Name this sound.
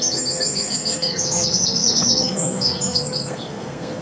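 bird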